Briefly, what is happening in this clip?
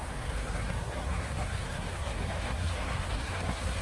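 Surface-water runoff pouring from a waterlogged field into a roadside ditch: a steady rush of flowing water.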